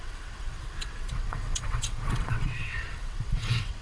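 Climbing rope being clipped into a carabiner on a sling, with a couple of sharp metallic clicks about halfway through, amid rustling of rope and gear.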